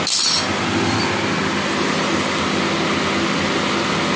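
A short, sharp clatter about a third of a second in, as a tool or test lead is handled on the workbench, over a steady low hum.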